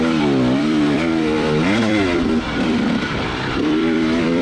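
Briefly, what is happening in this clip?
Two-stroke 300 cc dirt bike engine, a 2018 TX300 with a Keihin carburettor, revving up and down repeatedly as it is ridden hard through the gears.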